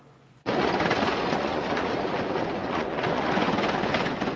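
Off-road vehicle driving fast on a gravel dirt road, heard from a camera mounted outside on its roof: a loud rush of wind and tyre noise that starts suddenly about half a second in. Before it there is only a faint low hum.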